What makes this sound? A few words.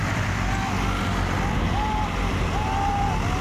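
tractor engine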